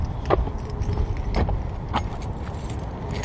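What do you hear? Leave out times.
A bunch of car keys jangling in hand in a run of small scattered clicks.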